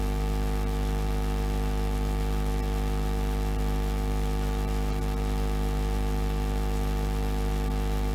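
A loud, steady buzzing hum made of many held pitches, unchanging throughout, with no speech heard over it.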